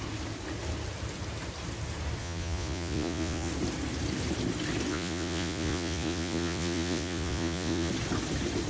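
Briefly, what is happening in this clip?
Steady rain falling on a wet walkway and splashing into shallow puddles, with faint scattered drip ticks.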